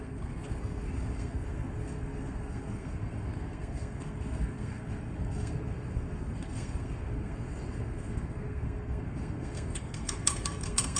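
Steady low hum of the lab while the lower water layer drains from a glass separatory funnel. Near the end comes a rapid run of light ticks at the funnel's stopcock and outlet.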